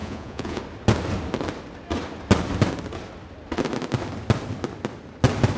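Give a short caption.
Aerial firework shells bursting in quick succession.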